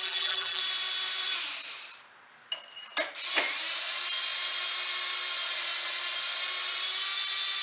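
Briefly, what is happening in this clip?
Cordless drill spinning the four cylinder bolts out of a two-stroke blower engine.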